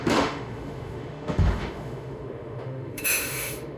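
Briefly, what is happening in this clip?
Kitchen cabinet knocking and pots clattering as someone gets cookware out: a knock.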